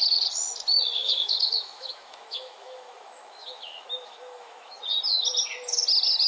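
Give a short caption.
Songbirds singing.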